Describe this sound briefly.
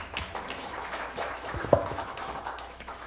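Handheld microphone being carried and handled, with rustling and knocks.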